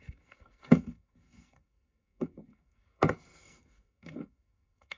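Unboxing handling noises: about five separate knocks and thumps as the packaging box and the timer are picked up and moved on a table, the two loudest about a second in and just after three seconds.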